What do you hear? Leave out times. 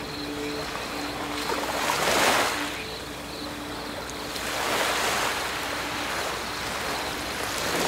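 Ocean waves washing in.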